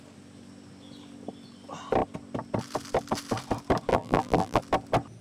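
Stone pestle pounding in a stone mortar: a quick run of about fifteen sharp knocks, about five a second, starting about one and a half seconds in and stopping just before the end.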